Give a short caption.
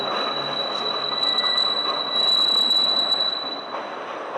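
Steel wheels of a 1923-24 Perley Thomas 900-series streetcar squealing against the rails as it rounds a tight curve, a steady high-pitched tone over the rumble of the car rolling past.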